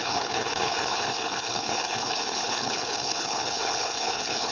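Electric welding arc on steel, burning steadily as a weld bead is laid along a steel sprocket, then stopping abruptly right at the end.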